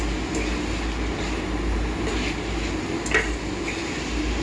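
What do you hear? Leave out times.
Wooden spatula stirring and scraping crumbled paneer and vegetables around a metal kadhai, with scattered short knocks and clicks against the pan over a steady low hum.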